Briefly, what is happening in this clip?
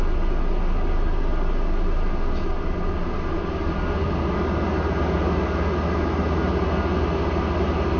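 Interior drone of a London double-decker bus heard from the upper deck: steady engine and road rumble with several held tones.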